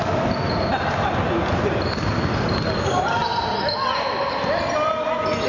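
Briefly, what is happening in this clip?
Basketball game sounds in a reverberant gym: a basketball bouncing on the hardwood court under a steady wash of players' indistinct voices.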